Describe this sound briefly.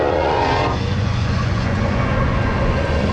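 Freight locomotive's air horn.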